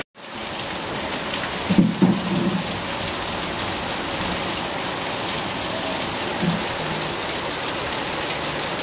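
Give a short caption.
Heavy rain pouring steadily.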